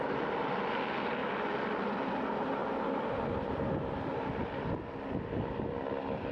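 Firefighting helicopter hovering low over a pond, its rotor and turbine running steadily while the water bucket on its long line fills. The noise is constant, with an irregular gusty rumble from about halfway through.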